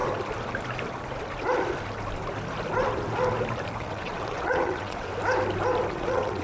Walhain, Belgique - A dog and a river
Sound of the Nil river and a dog barking.